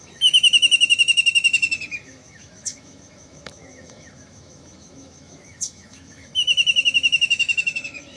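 White-throated kingfisher giving its rapid trilling call twice, each trill about a second and a half of fast, even notes that tail off at the end. A steady thin high tone runs behind.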